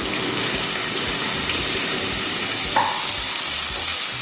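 Chopped onion sizzling in hot oil in a pan as it starts to sauté, a steady frying hiss, with one sharp knock about three seconds in.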